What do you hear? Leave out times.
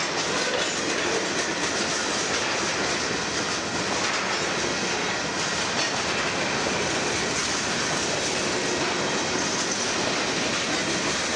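Freight cars of a Union Pacific manifest train rolling past on the rails with steady wheel clatter.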